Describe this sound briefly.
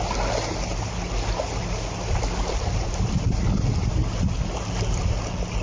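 Small sea waves washing over and lapping around shoreline rocks, water sloshing and trickling back off them.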